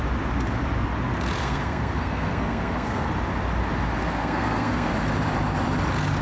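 Steady low jet rumble of an Airbus A320-216's CFM56 turbofan engines, distant and receding after the flyover, with a broad hiss over it.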